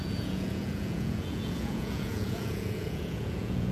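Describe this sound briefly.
Steady city street traffic noise, a continuous low rumble of road vehicles.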